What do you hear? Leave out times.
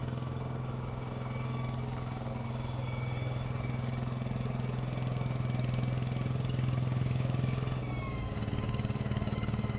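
Hand tractor engine running steadily as it levels mud in a flooded rice paddy.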